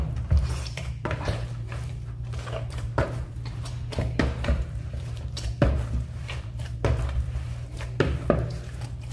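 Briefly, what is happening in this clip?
Hands kneading stiff pizza dough in a plastic mixing bowl while oil is worked in: squishing and slapping of the dough, with irregular knocks of the bowl against the stone counter, over a steady low hum.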